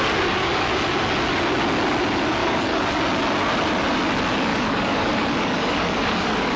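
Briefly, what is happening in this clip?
Hovering aircraft's jet engines running: a steady, loud rushing rumble.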